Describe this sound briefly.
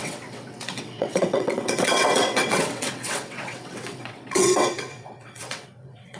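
A series of separate sharp clinks and knocks at uneven intervals, some ringing briefly, with quiet gaps between them.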